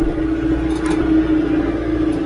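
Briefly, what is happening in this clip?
Compact diesel tractor engine running steadily under way, heard from inside the cab, with a few light knocks.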